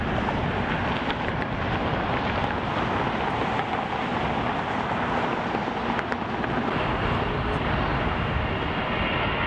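Jet airliner engines running at taxi power: a steady rumble and rush, with a faint high whine joining about seven seconds in.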